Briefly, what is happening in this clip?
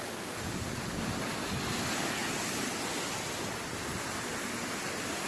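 Small ocean waves breaking and washing up onto a sandy beach: a steady rush of surf that swells now and then, with wind rumbling on the microphone.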